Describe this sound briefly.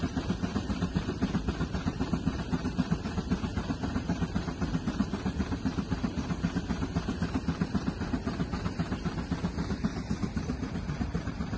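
25 hp George White steam traction engine belted to a Baker fan, working steadily under load at 95 psi, its exhaust beating in a rapid, even rhythm.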